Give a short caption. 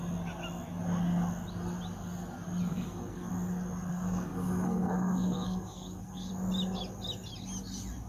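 Distant military aircraft droning in the sky.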